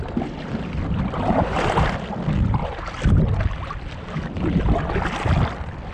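Kayak paddle strokes splashing in lake water, several uneven splashes a second or so apart, over a steady low wind rumble on the microphone.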